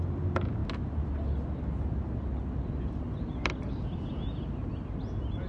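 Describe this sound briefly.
About five sharp clicks and taps as a telescoping fishing rod and its reel are handled and the reel seat is worked on. A steady low rumble runs underneath.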